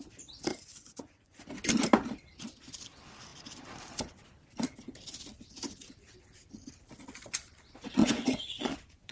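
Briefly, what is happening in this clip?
Metal blade scraping and tearing the old paper cones out of small speaker drivers in metal frames: irregular scrapes, rips and light clicks against the metal, with short pauses between them.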